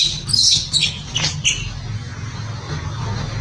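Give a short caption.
Infant macaque giving high-pitched distress squeals in quick succession.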